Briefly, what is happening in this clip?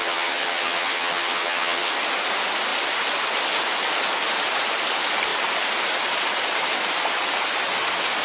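Steady rain falling, an even hiss with no thunder.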